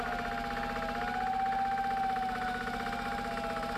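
A heavy crane's diesel engine running under load as it lifts a railway coach. It has a fast, even pulsing beat and a high whine that wavers slightly in pitch.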